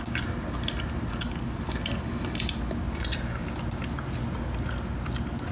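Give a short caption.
Gum being chewed: soft, irregular smacking clicks, with a steady low hum beneath.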